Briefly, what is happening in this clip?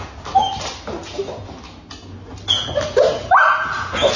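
Dogs whining and yelping in short, high-pitched calls that slide up and down, agitated at their owner lying on the floor after she yelled for help.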